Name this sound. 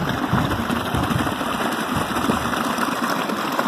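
creek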